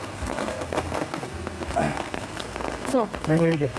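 Steady rain pattering on a hard surface, a dense crackle of drops, with a man's voice speaking briefly in the last second.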